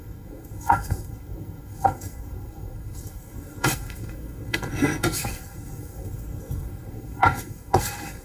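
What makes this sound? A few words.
kitchen knife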